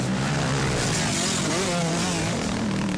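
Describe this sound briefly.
Motocross dirt bike engines revving hard on a dirt track, the pitch repeatedly rising and falling with throttle and gear changes.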